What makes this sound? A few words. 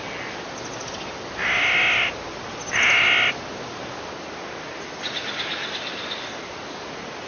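bird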